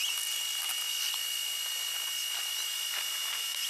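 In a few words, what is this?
power tool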